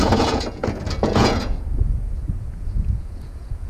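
Scrap being loaded into a utility trailer: two short scraping, clattering noises in the first two seconds, then only a low steady rumble.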